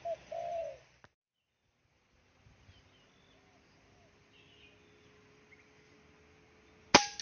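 Spotted dove cooing for about a second, then after a cut a single sharp crack of a PCP air rifle shot about six and a half seconds in, with a weaker second crack right after; the pellet struck a tree branch instead of the dove.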